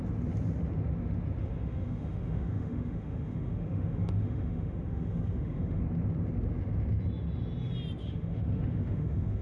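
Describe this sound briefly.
Steady low rumble of a car being driven, heard from inside: engine and road noise.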